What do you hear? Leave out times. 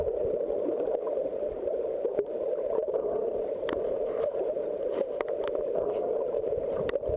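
Muffled underwater ambience picked up by a camera underwater: a steady rushing noise.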